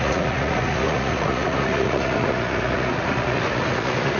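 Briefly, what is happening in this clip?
Diesel engine of a New Holland Kobelco E215 crawler excavator running steadily.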